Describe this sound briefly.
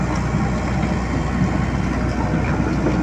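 Komatsu PC78US mini excavator's diesel engine running steadily as it travels on its tracks through mud.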